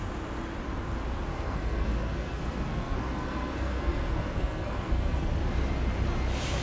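Outdoor street ambience: a steady low rumble of city traffic, with a brief high hissing rush about six and a half seconds in.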